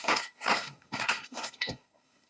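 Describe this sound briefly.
Plastic wrap and foil hockey card packs of a 2016-17 Upper Deck SP Authentic box crinkling and tearing as the box is opened and a pack ripped open, in irregular short bursts with brief pauses.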